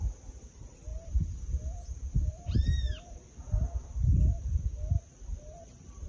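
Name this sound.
animal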